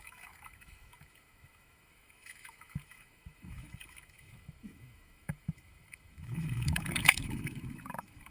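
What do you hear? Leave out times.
Muffled underwater sound around a submerged camera: irregular low water rumbles and sloshing from swimming movement, with scattered clicks and knocks.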